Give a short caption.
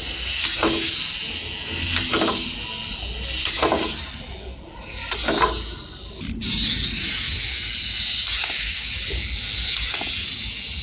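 Wind-up clockwork hopping cow toy, repeatedly wound with ratchet clicks and released, its spring mechanism whirring while the plastic toy hops with clicks and taps. This runs over several short takes.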